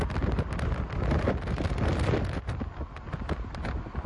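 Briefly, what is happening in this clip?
Wind buffeting the microphone of a moving car, rising and falling unevenly over the road noise of the car driving.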